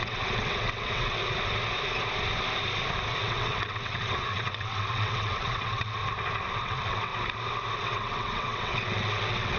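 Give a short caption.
Race car engine running hard and loud at a steady drone as the car laps an asphalt oval track.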